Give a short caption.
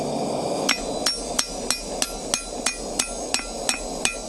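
Hand hammer striking a red-hot steel hex bar on an anvil, forging the chisel's bevelled tip.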